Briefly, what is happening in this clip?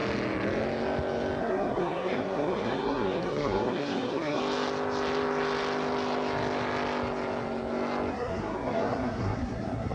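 Supercharged race boat engines at high revs, loud and continuous.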